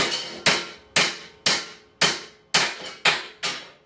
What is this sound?
Hammering Metal
Hammer hitting metal.
industrial, metal, noise, welding